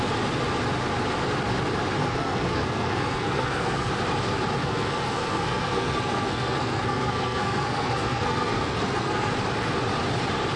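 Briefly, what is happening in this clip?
Steady drone of a fishing trawler's machinery, a constant hum with several steady tones.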